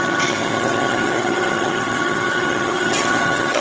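Tablet/capsule packaging-line machinery running with a steady hum of several constant tones, broken near the end by one short, loud burst of noise.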